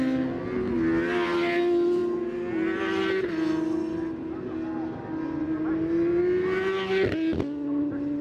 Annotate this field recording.
British Superbikes 2004 ... Qualifying ... part two ... Edwina's ... one point stereo to minidisk ...